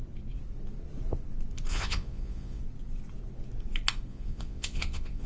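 Sig Sauer 1911-22 pistol being handled: a short metallic clack about two seconds in as the locked-back slide goes forward, then a quick run of sharp clicks near the end.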